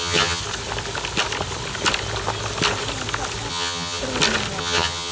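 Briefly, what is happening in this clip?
Water boiling hard in a wok around a water-filled rubber balloon.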